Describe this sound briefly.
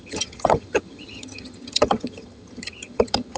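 Handling noises at a small subwoofer box: a series of irregular knocks, clicks and rustles as the box is closed up and a phone is set on top, over a faint steady hum.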